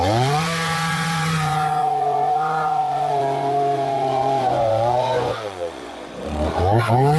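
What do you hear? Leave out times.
Stihl chainsaw cutting into an upright pine log in repeated passes.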